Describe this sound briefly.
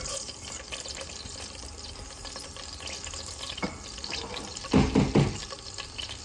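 Fennel seeds and green cardamom in heating oil in a pot give a faint steady hiss.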